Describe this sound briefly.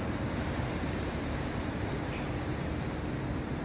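Steady outdoor background hiss with a faint low hum, and wild birds calling over it.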